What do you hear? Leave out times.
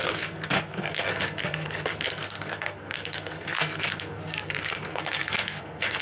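Plastic Ziploc zipper bag crinkling and rustling in the hands as it is zipped shut and pressed flat, with irregular small crackles and clicks throughout.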